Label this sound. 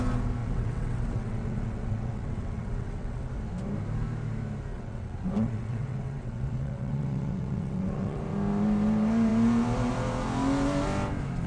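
car engine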